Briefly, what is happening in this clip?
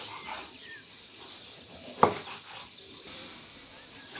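Kitchen knife slicing through a raw beef heart on a wooden cutting board.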